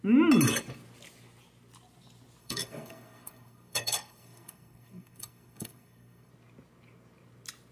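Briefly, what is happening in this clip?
Metal spoon and fork clinking and tapping on a glass plate while eating: a few separate clinks.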